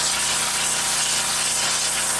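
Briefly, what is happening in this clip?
Pressure washer running steadily, its pump hum over the hiss of the water jet as it blasts out the foam packed around a boat's fuel tank.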